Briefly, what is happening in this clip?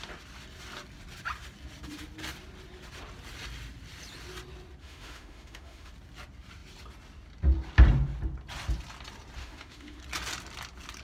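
Soft rustling and handling noises as gloved hands wipe a cut PVC pipe with tissue, with scattered small clicks.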